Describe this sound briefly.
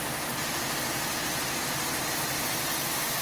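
Large band sawmill running steadily as its blade cuts through a log of suar wood.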